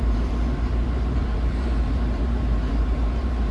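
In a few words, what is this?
room hum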